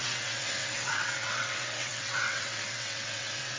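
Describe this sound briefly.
Electric pet grooming clippers running steadily as they shave through a cat's heavily matted coat, with a few faint brief blips over the hum.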